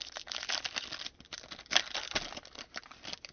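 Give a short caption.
Foil wrapper of a Panini Prizm basketball card pack being torn open and crinkled by hand.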